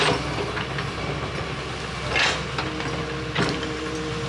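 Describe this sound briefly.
Excavator's diesel engine running steadily under work.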